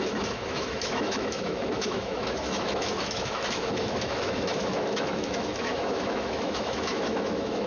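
Running noise of a WT3000 diesel railcar heard at the gangway between cars: a steady drone of engine and wheels on the rails, with frequent sharp clicks and rattles throughout.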